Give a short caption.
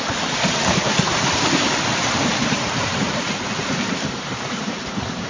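Shallow river rushing, with wind on the microphone.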